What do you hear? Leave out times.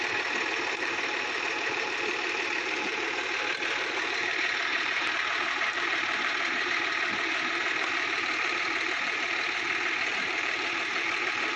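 Sonalika DI-50 RX tractor's diesel engine running steadily.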